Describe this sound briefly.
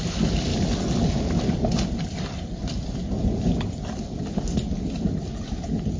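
Water sloshing and splashing as rainwater is scooped from a plastic barrel with a plastic bowl and poured out over rubber boots to rinse them, with a downspout running into the barrel. Uneven splashes and small knocks come throughout.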